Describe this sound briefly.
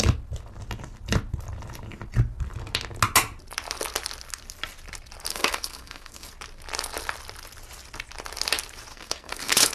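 Hand-played slime: sharp clicks and pops as fingers press into slime packed with foam sponge pieces.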